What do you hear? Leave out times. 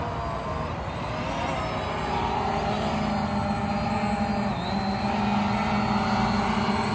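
ZLLRC SG906 Pro quadcopter's brushless motors and propellers whining as the drone flies in close and hovers low, growing louder.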